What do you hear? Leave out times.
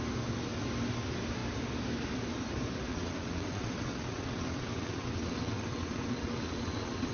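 N700A Shinkansen train rolling slowly in along the platform as it arrives, with a steady rumble of wheels on rail.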